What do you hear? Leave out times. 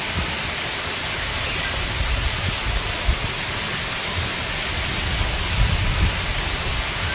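Small waterfall pouring over a rock ledge into a pool: a steady rush of falling water.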